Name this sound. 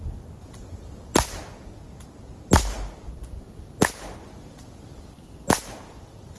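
BB gun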